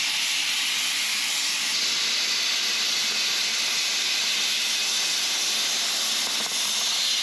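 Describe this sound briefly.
Oxy-fuel cutting torch on a Victor DC2400 duplicator burning through thick steel plate: a loud, steady hiss from the oxygen cutting jet.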